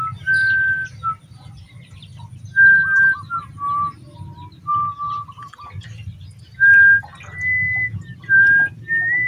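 A person whistling a slow tune: a string of short held notes that step up and down in pitch, with a couple of upward slides, over a low steady hum. A single sharp click comes near the end.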